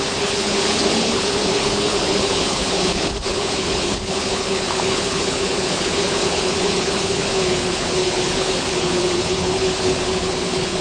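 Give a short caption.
Tropical-storm wind blowing hard and without letup.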